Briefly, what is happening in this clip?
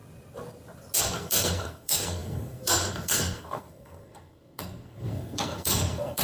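Sharp clicks from a gas stove's burner knob and a hand-held spark gas lighter as the burners are turned and lit, in two short groups of a few clicks each.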